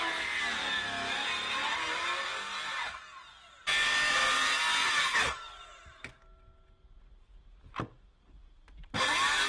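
Circular saw cutting through the wooden roof boards in three runs: a long cut that ends about three seconds in, a shorter one starting about three and a half seconds in, and a brief one near the end, its whine wavering in pitch as the blade takes the wood. A few sharp knocks come in the pauses between cuts.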